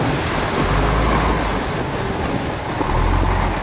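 Land Rover Discovery 4x4 fording a shallow river: the engine running under a steady rush and splash of water thrown up by the wheels.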